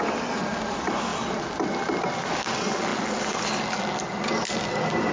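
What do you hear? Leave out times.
Bow-mounted electric trolling motor humming with a thin steady whine.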